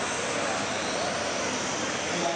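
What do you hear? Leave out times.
1/10 scale electric RC touring cars racing on a carpet track: a steady, dense wash of motor and tyre noise echoing in a large hall, with a voice over the public address underneath.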